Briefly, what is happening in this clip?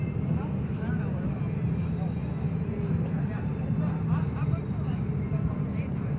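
Steady low hum of an airliner cabin, with faint voices of other passengers talking over it.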